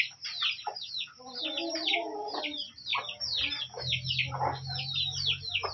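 Birds chirping in a busy, continuous run of short, high peeps, several a second, each sliding quickly downward in pitch.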